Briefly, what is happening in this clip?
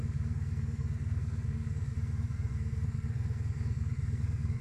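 1987 Honda VF1000F2's V4 engine idling steadily while it warms up after a cold start.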